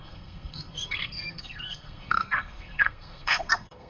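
Birds chirping: a scattering of short, quick calls and sweeping whistles, several in a row near the end.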